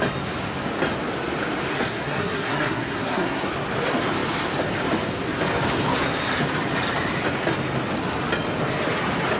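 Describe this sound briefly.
Coal hopper cars of a long freight train rolling past, their steel wheels clattering over the rail joints in a steady clickety-clack.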